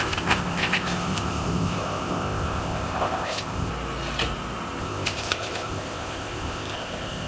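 Steady low background hum of room noise, such as a fan or air conditioning, with a few faint short clicks and taps.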